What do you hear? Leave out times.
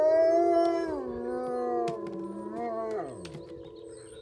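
Two dogs howling together.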